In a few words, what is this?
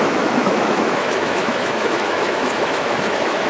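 stream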